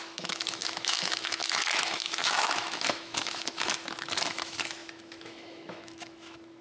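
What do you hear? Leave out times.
Stiff hockey trading cards being flipped and slid against each other by hand: papery rustling in two longer stretches, with many short clicks of card edges. A faint steady hum runs underneath.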